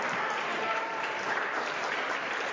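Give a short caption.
Audience applauding, a steady clatter of many hands clapping, with a few voices in it.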